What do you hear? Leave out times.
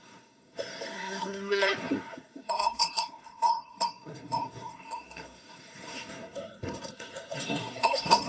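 Calves mooing a few times.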